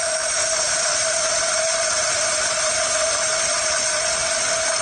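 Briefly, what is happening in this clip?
A fidget spinner spinning fast on its centre ball bearing, giving a steady whirring hum.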